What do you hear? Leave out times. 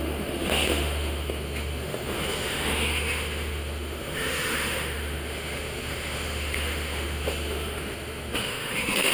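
Ice skate blades gliding and scraping on the rink, heard from a helmet-mounted camera over a steady low hum.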